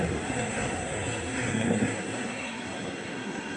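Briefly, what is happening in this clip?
Freight train passing behind two CN SD40-2W diesel locomotives.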